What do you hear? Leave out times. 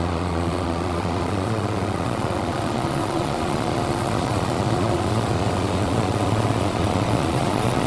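Diesel engines of a convoy of heavy trucks, led by a Hino 500 tractor unit hauling an excavator attachment, running steadily as the trucks approach.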